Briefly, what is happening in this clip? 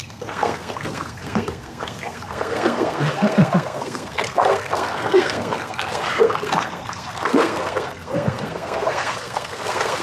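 Water splashing and lapping in a swimming pool as swimmers move through it, with brief small sounds scattered through.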